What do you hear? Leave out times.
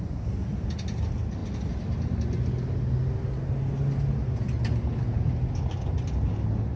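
Ambulance siren in wail mode.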